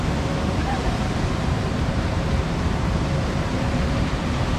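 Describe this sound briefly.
Steady rushing of water around a river rapids raft, with a faint steady mechanical hum underneath.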